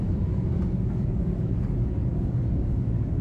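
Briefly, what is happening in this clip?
Steady low rumble of a jet airliner heard from inside the passenger cabin: engine and cabin air noise while the plane is on its way to takeoff.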